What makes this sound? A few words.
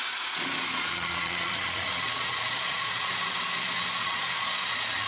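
tubing notcher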